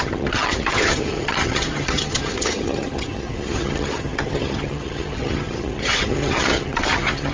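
Hands pressing chopped vegetable stuffing into a large raw whole fish in a metal baking tray: irregular short squelches, rubs and scrapes, busiest near the start and again past the middle, over a steady low hum.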